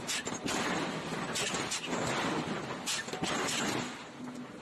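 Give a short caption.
A series of irregularly spaced metal-on-metal hammer blows, each with a short ring, driving a punch through a red-hot steel forging, over a steady background hum.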